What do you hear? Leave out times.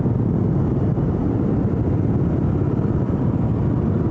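Motorcycle engine running at road speed, heard from on board with steady wind and road rumble.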